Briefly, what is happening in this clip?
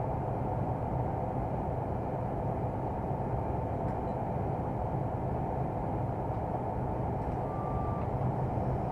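Steady cab noise of a 060-DA (LDE2100) Sulzer diesel-electric locomotive on the move: the diesel engine's drone mixed with wheel and rail rumble.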